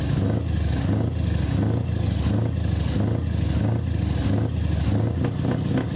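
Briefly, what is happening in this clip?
Scania V8 diesel truck engine running steadily at standstill, heard at its side-exit exhaust pipe with an even pulsing beat.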